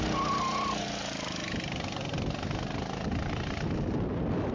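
390cc go-kart engine running hard as the kart passes close by through a corner and then heads away down the track; its clear pitched note in the first second gives way to a rougher, noisier engine sound.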